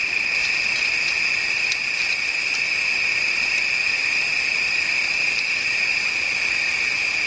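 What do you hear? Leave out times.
Crickets trilling in an unbroken, steady high-pitched chorus.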